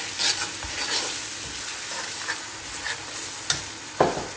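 Sauce faintly sizzling in a frying pan on low heat as a lump of butter melts into it, with a few light scrapes and ticks of a metal spoon against the pan and a brief louder noise near the end.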